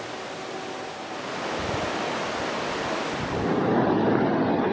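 Steady rush of a mountain stream, getting louder about two seconds in and louder and fuller again from about three and a half seconds in.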